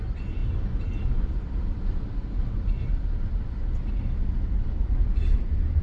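Steady low rumble inside a Tesla Model Y's cabin as it drives through deep floodwater, the water churning against the tyres and underbody.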